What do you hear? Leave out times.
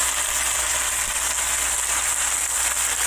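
Eggplant frying in a wok, sizzling steadily.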